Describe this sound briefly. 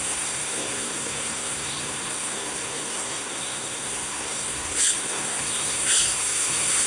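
Steady outdoor hiss.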